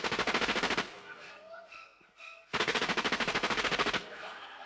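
Automatic gunfire: two bursts of rapid machine-gun fire, each about a second and a half long, about two seconds apart.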